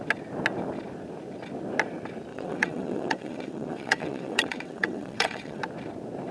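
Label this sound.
footsteps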